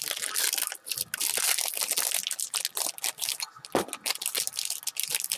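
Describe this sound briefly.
Metallic foil wrapper of a Topps Chipz pack crinkling and tearing as it is opened by hand, in irregular bursts of crackle.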